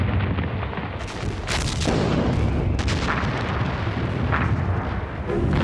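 Artillery guns firing and shells exploding: several sharp bangs over a continuous low rumble.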